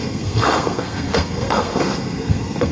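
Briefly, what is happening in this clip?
Diced bacon scraped off a plastic cutting board into a frying pan: several light scrapes and clicks as the board and hand knock against the pan.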